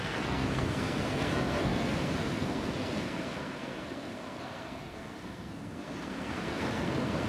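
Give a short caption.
Wind and sea surf.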